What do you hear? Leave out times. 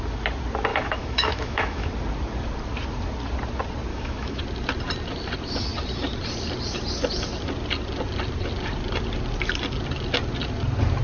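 Chopsticks stirring soy-milk noodle soup in a glass bowl.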